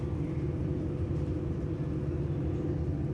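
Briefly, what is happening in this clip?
City bus cruising at a steady speed, heard from inside the cabin: a steady low rumble of engine and tyre noise.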